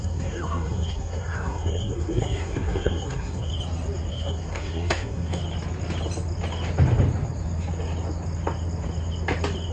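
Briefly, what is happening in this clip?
Crickets chirping in short, repeated pulses over a steady low hum, with faint voices in the background. A few soft knocks and clicks come from wiring connectors being handled.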